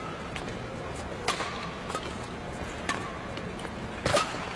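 Badminton rally: a racket hits the shuttlecock four times with sharp cracks, about a second and a half apart. The last and loudest hit comes about four seconds in, over a steady background of hall noise.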